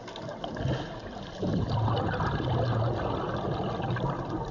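Water gurgling and splashing, getting louder about one and a half seconds in.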